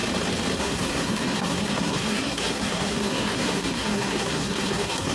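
Steady hum and hiss from the kitchen around a stainless steel stovetop steamer pot. A couple of faint clicks come from the ladle and batter bowl as batter is spooned and poured into silicone cups.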